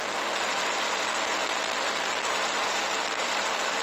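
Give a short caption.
Motorcycle riding at a steady cruising speed: a steady rush of wind and road noise on the bike-mounted camera's microphone, with the engine's drone underneath.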